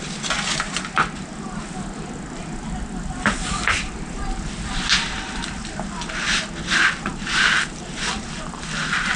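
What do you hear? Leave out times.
Leather cowboy boots stomping and grinding an apple pie in its clear plastic tray, the plastic crackling and crunching under the soles.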